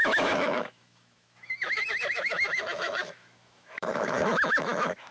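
Horse whinnying three times, each call a high, quavering neigh. The middle call is the longest, at about a second and a half.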